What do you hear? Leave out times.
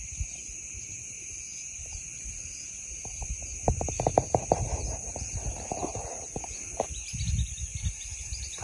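A steady chorus of crickets rings at several high pitches.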